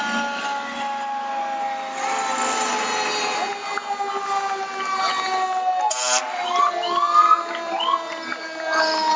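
Fire engine sirens sounding as a line of fire trucks passes: a long siren tone slowly falls in pitch throughout. About six seconds in comes a short horn blast, followed by several quick rising siren whoops.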